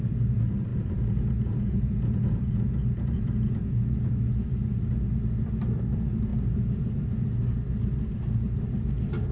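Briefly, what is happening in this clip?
Steady low rumble of an Amtrak Cascades Talgo passenger train running along the track, heard from inside the car.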